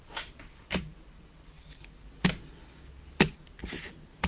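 Tarot deck handled over a table: four sharp clicks and taps of the cards, with softer rustles of the cards between.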